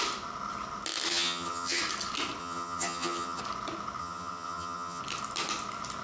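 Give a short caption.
Cardboard and plastic packaging being handled and pulled off a plastic microwave popcorn popper: irregular crinkles, scrapes and light taps, with a steady faint hum underneath.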